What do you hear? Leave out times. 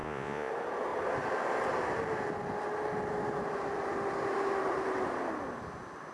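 Radio-controlled model jet flying past.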